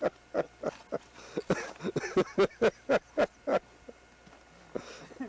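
A man's voice in short, rapid bursts, about four a second, pausing for about a second near the end before starting again.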